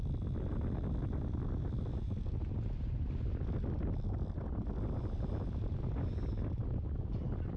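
Wind buffeting the microphone over the steady running of a boat's outboard motors and water rushing past the hull, with the boat under way.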